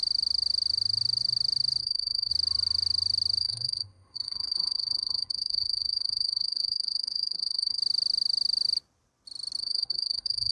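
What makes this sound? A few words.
bush cricket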